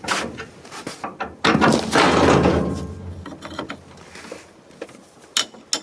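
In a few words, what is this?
trailer hitch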